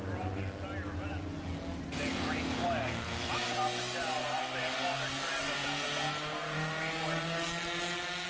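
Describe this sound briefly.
A pack of four-cylinder Dash Series stock cars racing on an oval, several engines running at once, their notes rising and falling as the cars pass.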